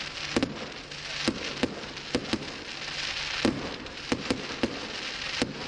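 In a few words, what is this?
fireworks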